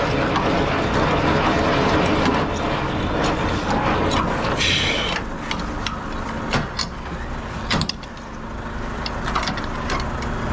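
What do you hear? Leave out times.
Semi-trailer landing-gear crank being wound by hand, a steady mechanical grinding and rattling over a truck engine running.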